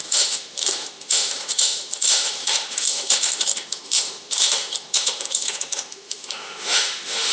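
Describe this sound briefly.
Hand ratchet driving a Powercoil M6 thread-repair tap back out of a freshly cut thread.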